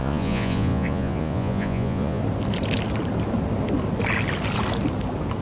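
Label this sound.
waves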